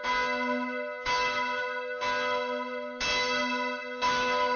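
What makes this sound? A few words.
church bell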